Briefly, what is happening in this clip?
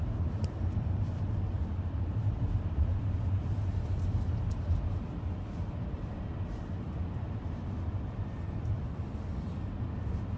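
Road and tyre noise heard inside a car's cabin while driving on a freeway: a steady low rumble.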